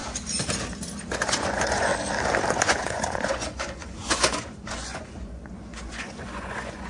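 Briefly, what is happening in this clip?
Scraping and knocking on a concrete garage floor as a steel jack stand is set under a car and someone gets down and crawls underneath, with a denser run of scraping early on and scattered sharp knocks and clicks.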